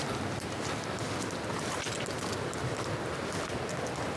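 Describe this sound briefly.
Footsteps and rustling while walking through bush undergrowth, with many scattered sharp clicks.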